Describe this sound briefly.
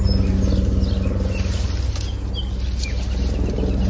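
Bean vines and leaves rustling as string bean pods are gathered and snipped off with scissors, with birds chirping and a steady low hum underneath.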